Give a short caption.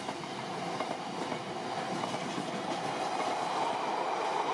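A train running past on the line, its wheels clicking over the rail joints in a steady stream of clicks for about half a minute.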